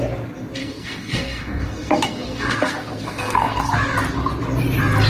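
Water being poured back and forth between two drinking glasses, with a sharp clink of glass about one and a half seconds in.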